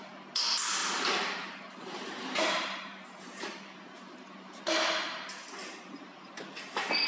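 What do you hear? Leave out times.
Irregular metal clanks, knocks and short scrapes.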